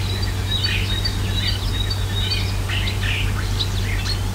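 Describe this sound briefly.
A chorus of many songbirds chirping and singing over one another in all voices, with a faint steady low hum underneath.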